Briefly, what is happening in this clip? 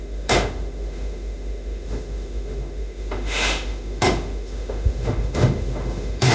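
Irregular knocks and clatters of hard objects, a dozen or so sharp ones over a faint steady hum.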